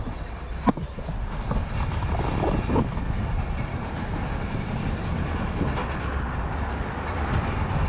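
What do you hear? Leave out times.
Road traffic noise from cars passing on the road beside the cycle path, a steady low rumble.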